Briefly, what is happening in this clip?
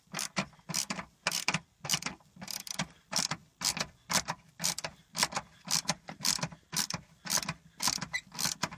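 Hand ratchet wrench clicking in a steady run of quick clicks as its handle is swung back and forth, loosening a seatbelt buckle anchor bolt through a socket and extension.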